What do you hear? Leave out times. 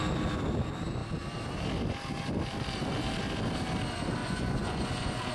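Small engine of a foldable mini power tiller running hard.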